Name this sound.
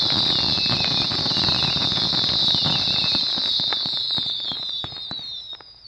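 fireworks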